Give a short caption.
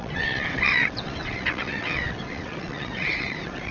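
A flock of Chilean flamingos calling: a continuous chorus of many short, overlapping calls.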